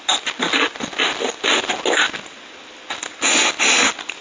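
Crunching of tortilla chips being chewed close to the microphone: a run of irregular crisp crunches, the two loudest near the end.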